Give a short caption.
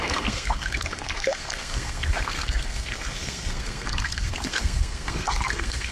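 Kayak on a calm river: faint splashes and drips from paddle strokes and water against the hull, with scattered small ticks and a steady low rumble underneath.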